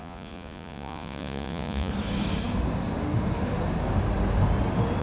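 Docklands Light Railway B07 train pulling out of the platform. Its running noise builds as it gathers speed, with a low rumble and a motor whine rising in pitch near the end.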